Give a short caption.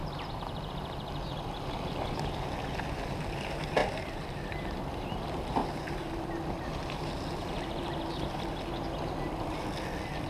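Steady low outdoor background noise as bicycles roll along a dirt road, with a few faint clicks and knocks.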